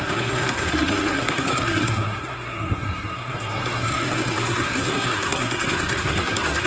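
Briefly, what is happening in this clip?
Singer Simple electric sewing machine running, stitching along the fabric's edge.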